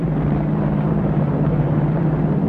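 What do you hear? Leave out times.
Helicopter running steadily in flight, a continuous low engine and rotor hum.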